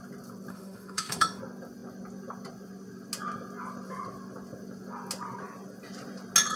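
A spoon clinking against a pot now and then, several sharp clinks with the loudest about six seconds in, as grated soap is stirred while it melts for rebatching. A steady low hum runs underneath.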